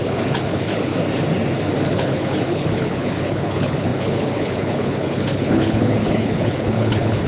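Meccano model tandem compound mill engine running, its metal rods, cranks and valve gear clattering with a steady run of light clicks over a constant background hum.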